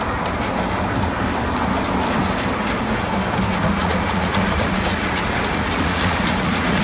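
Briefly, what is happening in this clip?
Hornby OO gauge model HST train running along the layout track, its wheels rolling on the rails with a faint clickety-clack over the joints and a motor whirr.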